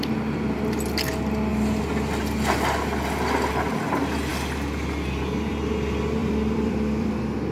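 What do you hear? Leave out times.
SANY hydraulic excavator's diesel engine and hydraulics running steadily with a constant hum and whine while it works.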